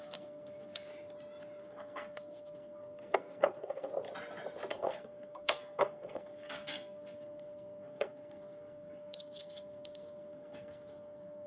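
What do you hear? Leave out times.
Scattered light clicks and knocks of wooden blocks, fibreboard plates and steel pins being handled and fitted together by hand.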